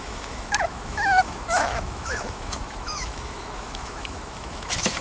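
Puppies whimpering in short, high, wavering cries, several in the first three seconds, with a single sharp click about five seconds in. The whimpers come from pups stuck in a plastic wading pool that they can't climb out of.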